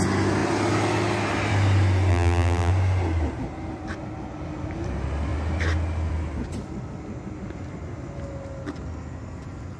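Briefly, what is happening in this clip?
Transit bus pulling away from a stop close by.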